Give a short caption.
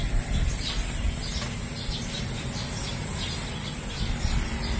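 Steady high-pitched insect drone, with a few short faint bird-like chirps and a low rumble on the microphone.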